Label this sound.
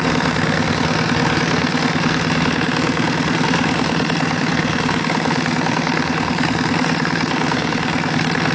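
engine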